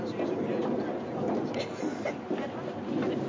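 Indistinct chatter of several people talking at once, mixed with a steady background rumble.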